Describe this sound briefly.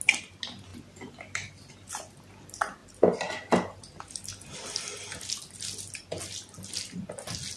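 Wet chewing, lip-smacking and biting of a man eating mutton biryani and meat off the bone with his hands.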